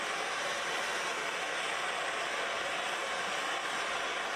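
Handheld gas torch burning with a steady, even hiss as its flame heats the steel head of a small hammer to bend it straight.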